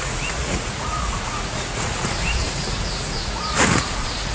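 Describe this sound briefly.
Small birds calling.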